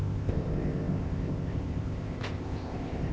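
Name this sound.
vehicle engine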